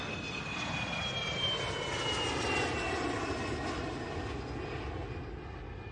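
Jet airliner flying past: the engine noise swells to a peak about midway and then fades, with a high whine that slowly falls in pitch.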